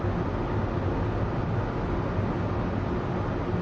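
Driverless rubber-tyred, cable-hauled airport people-mover train running along its guideway, heard from inside the car: a steady rumble with a faint low hum.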